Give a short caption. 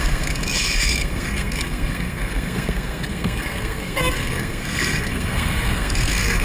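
Water rushing and splashing along a Laser dinghy's hull as it sails through a light chop, with wind buffeting the microphone.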